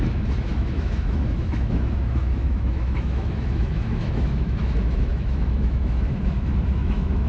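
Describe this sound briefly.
Freight cars of a long manifest train rolling slowly past, a continuous rumble of steel wheels on rail with clattering from the cars.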